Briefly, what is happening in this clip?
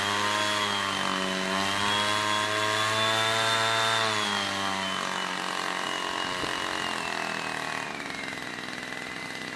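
Gasoline backpack mist blower (atomizer) running at high throttle.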